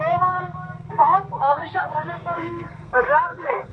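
A public-address warning announcement played through horn loudspeakers on a moving electric rickshaw: a voice calling out caution to villagers, over a steady low hum. It is a safety alert about a man-eating wolf, urging people to keep children safe.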